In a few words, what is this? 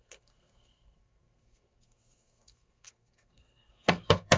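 plastic wrapper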